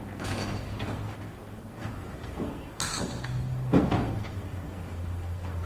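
Scattered knocks and clinks of metal altar vessels being handled and set down, about five over a few seconds, over a low steady hum.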